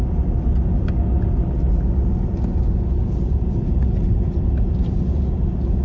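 Vehicle driving along an unpaved dirt road, heard from inside: a steady low rumble of engine and tyres, with light rattles and ticks now and then.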